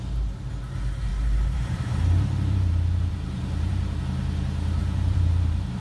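Ford 5.0 V8 of a Fox-body Mustang running at a fast cold idle just after a cold start, heard from inside the cabin. The raised idle holds with no throttle applied, with the rev control left to the freshly rebuilt engine computer.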